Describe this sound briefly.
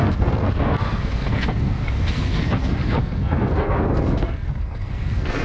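Wind buffeting the microphone of a camera carried on a downhill mountain bike at speed, with frequent knocks and rattles from the bike over rough ground.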